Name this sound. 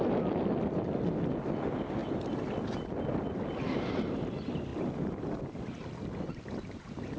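cockatoo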